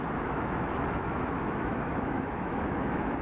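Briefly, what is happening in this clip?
Airbus A321neo cabin noise in flight: a steady airflow and engine roar filling the cabin, unchanging throughout.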